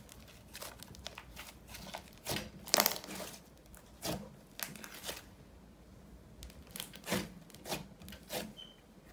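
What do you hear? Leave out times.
Thick slime mixed with candy sprinkles being poked, pressed and kneaded by hand, giving irregular soft crackles and pops.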